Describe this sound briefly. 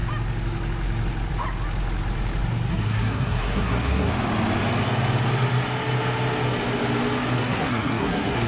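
UAZ Patriot SUV's engine running under load as it drives through mud and sand, with a steady low drone.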